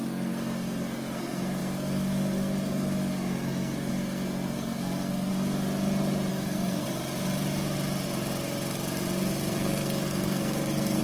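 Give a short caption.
MTD 995 garden tractor's engine running steadily under load as it drags a homemade box grader over a gravel driveway.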